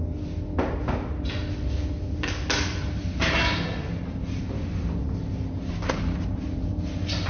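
Work sounds at a tandoor bread oven: a steady low rumble with a handful of sharp knocks and clatters, about one every second or two, a couple of them ringing on briefly.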